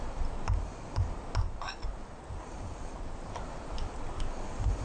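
Utensil stirring half-melted chocolate chips in a bowl, giving irregular light clicks against the bowl's side, one of them a short ringing clink.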